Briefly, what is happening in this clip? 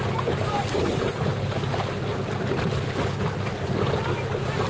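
Wind buffeting the microphone over open sea, with water splashing and a steady low hum underneath.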